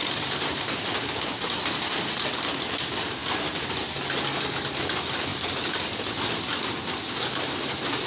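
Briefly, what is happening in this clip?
Heavy rain falling steadily on a corrugated metal roof, heard from underneath as a dense, even hiss of drops.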